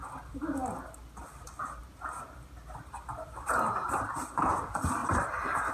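A dog's paws pattering and scuffling on foam floor mats as it moves and jumps around its handler during heeling play, busier and louder in the last two seconds. A few soft words come from the handler about half a second in.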